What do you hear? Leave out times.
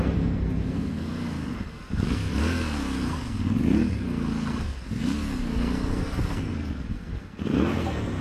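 Yamaha Ténéré 700 parallel-twin engine being ridden in tight circles on hard desert ground.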